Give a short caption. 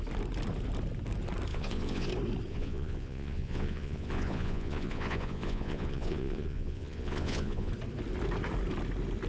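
A mountain bike rolling down a rough dirt and stone trail: the tyres crunch over gravel and rocks, with scattered clicks and rattles from the bike, under a steady low rumble of wind and vibration on a handlebar-mounted camera microphone.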